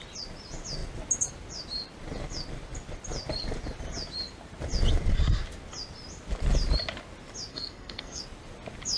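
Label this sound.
songbird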